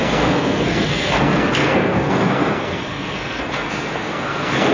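Steady car-assembly-line machinery noise from an industrial robot with a vacuum gripper handling a body panel, with short sharp hisses a little under two seconds in and again near four seconds.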